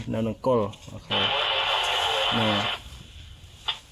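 A man speaking, interrupted in the middle by about a second and a half of steady hiss.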